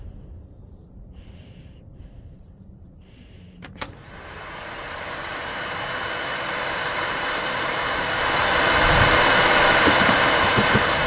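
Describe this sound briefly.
Vacuum cleaner switched on.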